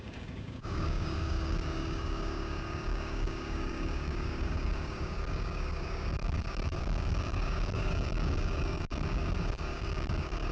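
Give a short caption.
Motorcycle engine running at road speed under heavy wind noise on the microphone.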